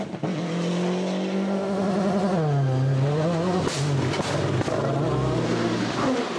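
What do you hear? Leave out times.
Rally car engines at full throttle, one car after another. Their pitch climbs and drops again and again through gear changes and lifts, with crackling exhaust backfires and pops.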